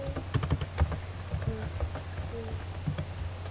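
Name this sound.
keyboard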